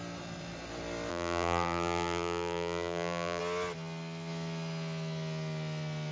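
Ducati Panigale V4R's 999cc 90-degree V4 running through a full titanium Akrapovic exhaust on a chassis dyno: a steady note, then revs climbing and getting louder for about three seconds from about a second in. It breaks off abruptly just before four seconds and goes back to a steady running note.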